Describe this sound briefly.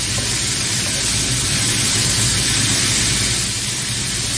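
Chicken strips sizzling in hot oil in a frying pan while being stirred with a wooden spoon: a steady frying hiss.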